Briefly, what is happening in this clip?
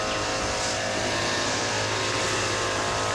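Steady outdoor ambience.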